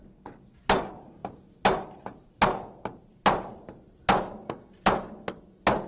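Mallet striking a screw cap cover into a security screen frame, working it down the side piece so it snaps in. Seven sharp knocks come a little under a second apart, each with a lighter tap in between.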